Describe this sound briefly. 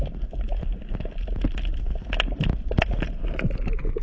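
Underwater coral-reef ambience: a dense, steady crackle of clicks from snapping shrimp over a low rumble.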